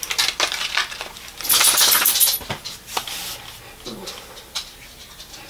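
Light clicks and taps from handling a small cardboard product box, then a brief jingling rattle about one and a half seconds in, followed by a few scattered ticks.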